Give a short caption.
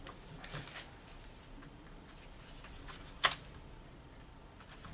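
Scattered plastic clicks and crackles from handling and prying apart the plastic housing of an RMG-1 tape-head demagnetizer.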